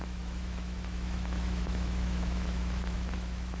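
Steady hum and hiss of an old film soundtrack, with a few faint scattered clicks of crackle.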